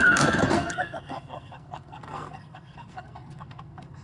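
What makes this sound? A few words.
car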